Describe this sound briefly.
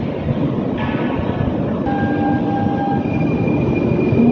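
Rhaetian Railway electric trains running through the station: a steady rumble of wheels on rails with a few brief high wheel squeals.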